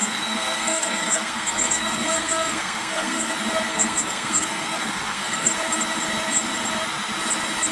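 Euro-Makers Aureus 3X hobby CNC router spindle running steadily while a 6 mm 30° V-bit cuts a 5 mm-deep pass into end-grain hardwood at 750 mm/min. It makes a steady high whine with irregular sharp ticks from the cut.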